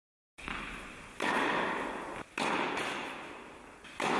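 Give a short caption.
Tennis balls struck by rackets in an echoing indoor hall.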